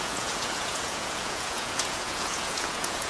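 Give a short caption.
Steady rain falling: an even hiss with many small sharp drop ticks scattered through it.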